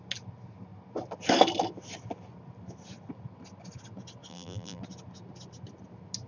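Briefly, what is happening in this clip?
Marker pen scratching on a cardboard box lid in quick short strokes, among light clicks and rustles of the box being handled.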